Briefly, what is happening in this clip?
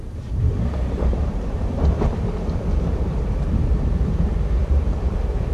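Renault Oroch 2.0 pickup on the move.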